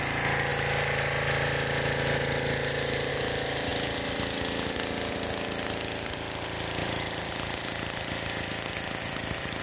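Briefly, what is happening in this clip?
Pressure washer engine running steadily, with the hiss of water jets spraying under a rotary surface cleaner on concrete.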